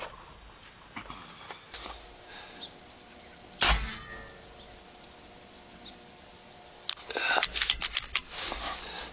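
A single shot from a Benjamin Gunnar .22 PCP air rifle about three and a half seconds in: one sharp crack with a short ring after it. A few seconds later comes a quick run of sharp clicks.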